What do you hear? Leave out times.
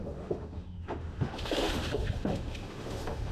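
Water splashing and trickling.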